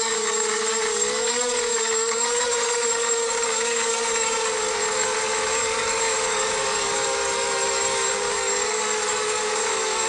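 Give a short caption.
ZMR250 racing quadcopter's four brushless motors and propellers whining, heard close from the onboard camera. The pitch holds mostly steady, with brief dips and swells a few times as the throttle changes, and a thin high steady tone sits above it.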